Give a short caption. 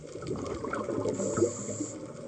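A scuba diver's regulator heard underwater: exhaled air bubbling out in repeated bursts over a steady murky underwater noise.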